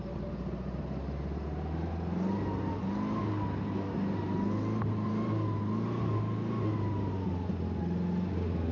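Off-road vehicle's engine running steadily as it drives along a dirt trail. A high drivetrain whine rises and falls over the engine's drone, and there is a single brief click about halfway through.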